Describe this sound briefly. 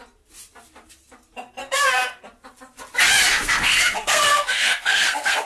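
Desi hen squawking loudly in distress as it is grabbed and caught by hand, its wings flapping.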